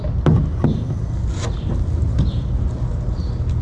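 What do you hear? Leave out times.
A wooden stir stick clicks and scrapes rapidly against a plastic bowl as two-part flotation foam is mixed, over a steady low rumble.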